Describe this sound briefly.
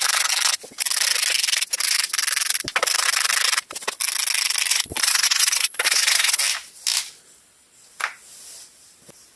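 Hand ratchet clicking in quick stop-start runs as the valve cover cap bolts are wound down onto their studs.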